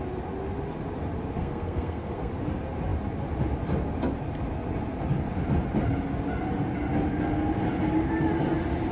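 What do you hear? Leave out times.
Hankyu 7000 series electric train's traction motors and gears running under IGBT field-chopper control.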